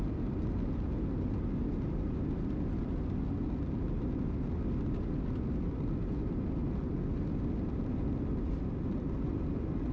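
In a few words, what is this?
airliner cabin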